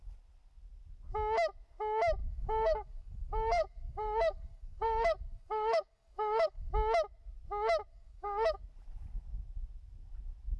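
Goose calling to draw in geese: about eleven loud two-note honks in a steady series, roughly one every two-thirds of a second, starting about a second in, over low wind rumble.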